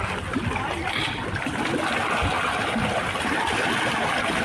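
Water trickling and sloshing in a metal basin of fish feed, with a sharp click near the start and a couple of soft low knocks about halfway.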